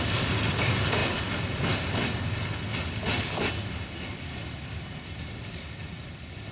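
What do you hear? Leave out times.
Freight train of hopper wagons rolling past, wheels clattering over the rail joints.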